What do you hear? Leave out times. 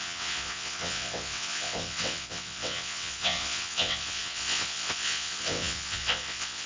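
Stir-frying in a wok.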